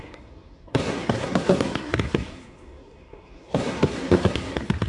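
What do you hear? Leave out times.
Consumer aerial fireworks exploding overhead.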